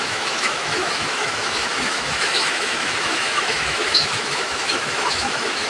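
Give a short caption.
Heavy rain falling, a steady, even hiss, with a few faint clicks over it.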